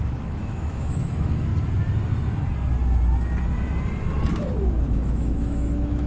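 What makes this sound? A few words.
bus engine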